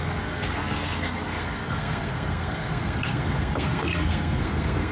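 A low steady room hum with a few faint ticks about three to four seconds in, from a dog moving at a wire pet cage.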